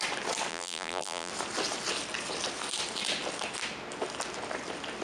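Capybara biting and chewing raw kale: a quick run of crisp crunches that thins out about three and a half seconds in.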